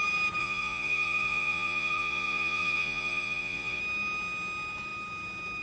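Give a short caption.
A bowed, water-tuned crystal glass sounds one high, pure sustained tone.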